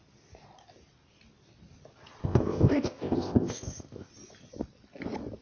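A person chewing a soft sweet close to the microphone: irregular wet mouth clicks and chewing noises that start about halfway through and go on for a couple of seconds.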